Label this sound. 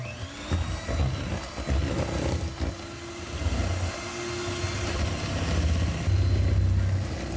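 hand mixer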